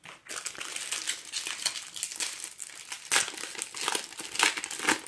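Shiny foil wrapper of a Panini Euro 2016 card packet being torn open and handled, crinkling continuously, with a few sharper crackles in the second half.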